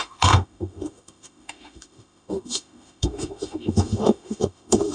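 Paper strips being handled and pressed onto a scrapbook page on a tabletop: a knock about half a second in, scattered light ticks, then busier rustling and scraping of paper from about three seconds in.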